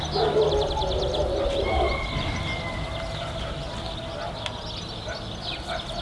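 Birds calling in the open air, with a fast high trill about half a second in and scattered chirps and calls after it.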